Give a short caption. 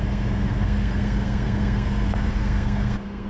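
Kitchen oven running with a steady electric hum.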